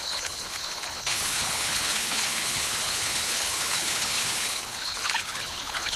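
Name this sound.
crickets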